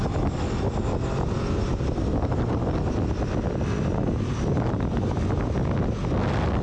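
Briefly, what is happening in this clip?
Kawasaki ER-6n parallel-twin motorcycle engine running steadily at highway speed, about 100 to 118 km/h, heard with heavy wind noise on the handlebar-mounted microphone.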